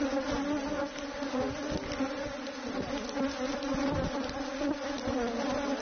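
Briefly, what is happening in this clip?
Many honeybees buzzing around an opened hive during inspection: a steady, dense hum with a few light knocks from the hive frames being handled.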